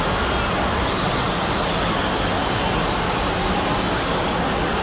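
Dozens of video soundtracks playing at once, blending into a loud, steady wash of noise in which no single voice or tune stands out.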